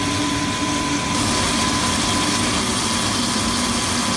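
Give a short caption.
Steady kitchen-appliance hum with a thin, high, even whine.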